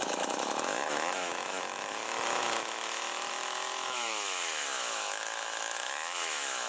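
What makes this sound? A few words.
chainsaw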